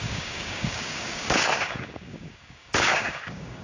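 Two pistol shots about a second and a half apart, each a sharp bang with a short tail.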